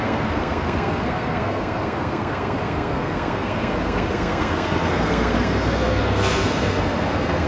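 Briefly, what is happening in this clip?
Passenger coaches of a steam-hauled train rolling slowly past on the rails, a steady rumble of wheels on track.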